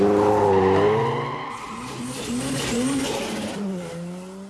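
Racing car engine revving hard with tyres screeching, starting suddenly and loud. About three and a half seconds in, the engine pitch drops and then climbs again before the sound fades out.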